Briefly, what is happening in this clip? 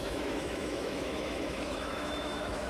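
Portable table saw running as a strip of wood is fed through the blade with a push stick.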